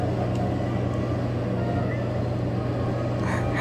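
A steady low hum with a constant background hiss, unchanging throughout.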